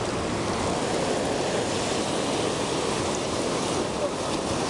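Ocean surf washing steadily at the shore, mixed with wind on the microphone.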